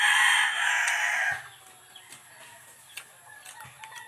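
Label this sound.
rooster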